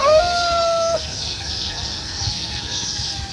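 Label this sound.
rooster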